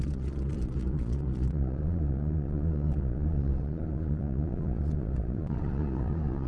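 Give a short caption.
Steady low rumble of an Airbus A320 cabin in flight, from engine and airflow noise.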